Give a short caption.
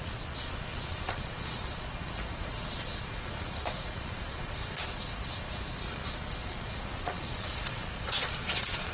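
Hands rubbing and smoothing over the surface of a clay sculpture, a soft ragged brushing, with a few sharp light clicks scattered through it. A steady low hum runs underneath.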